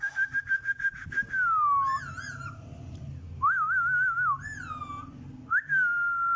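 Indian ringneck parakeet whistling a string of about five loud whistled phrases. The first is a held note with a fast stutter that then glides down, followed by wavering, warbling notes, and the last is a held note sliding slightly lower.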